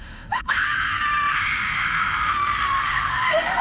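A woman screaming: a sharp click just under a second in, then one long, high scream of about three seconds.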